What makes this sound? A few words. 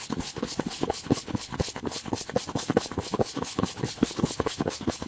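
knocking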